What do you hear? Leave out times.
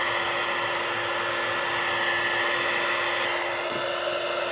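Handheld electric heat gun running steadily, its fan blowing hot air onto the edge of paint protection film to soften it for tucking.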